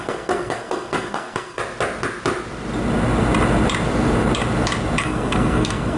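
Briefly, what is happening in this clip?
Rolling herb mincer chopping parsley on a paper plate.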